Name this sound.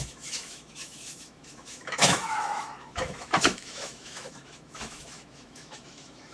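electric scissors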